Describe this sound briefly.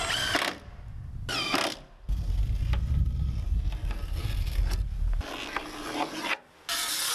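Cordless drill-driver running in short bursts as screws go into the wood, mixed with knocks and clatter of carpentry work. The sound changes abruptly several times, between short clips.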